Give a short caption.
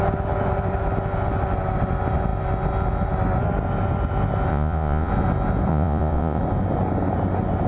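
DJI Phantom quadcopter's four electric motors and propellers whining steadily in flight, several held pitches over a rushing buzz, heard up close from a GoPro hard-mounted on the frame. The pitches shift slightly now and then as it manoeuvres.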